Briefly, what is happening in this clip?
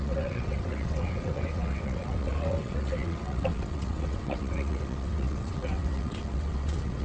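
A steady, low engine drone from fire-ground equipment running throughout.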